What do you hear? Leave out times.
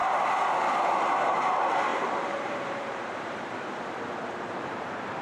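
Steady traffic noise from a busy highway, with tyres hissing on wet pavement.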